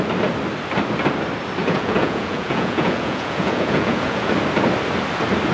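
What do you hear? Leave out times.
Durango & Silverton narrow-gauge steam train running close by: a steady, dense noise from the locomotive and wheels with irregular pulses through it.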